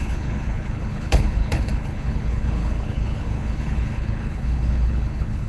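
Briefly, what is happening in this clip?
Steady low rumble of an idling car, heard from inside its cabin.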